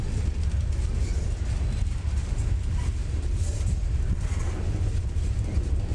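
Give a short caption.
Freight train cars rolling past: a steady heavy rumble of steel wheels on rail with rattling and clicks at the joints. Short high wheel squeals break in now and then.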